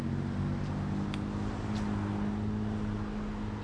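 Steady low hum of a motor vehicle engine running nearby, with a slightly higher tone joining about halfway through and dropping away near the end.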